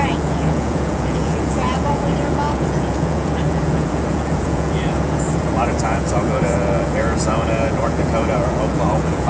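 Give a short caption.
Steady low drone of an airliner cabin in flight, with faint, indistinct voices of people talking nearby.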